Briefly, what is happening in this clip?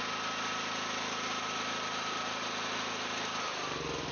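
Portable petrol generator engine running steadily under a test-light load.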